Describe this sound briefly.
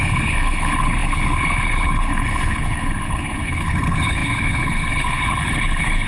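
Harley-Davidson police motorcycle's V-twin engine running at low riding speed.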